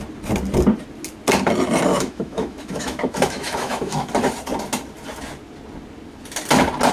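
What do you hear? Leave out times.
Temporary wooden backing strip being prised and scraped off the edge of a freshly fibreglassed panel with a hand tool: an irregular run of knocks, scrapes and cracks.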